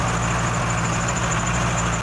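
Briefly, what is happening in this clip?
Engine of a motorized outrigger boat running steadily under way, a constant low drone over a steady hiss.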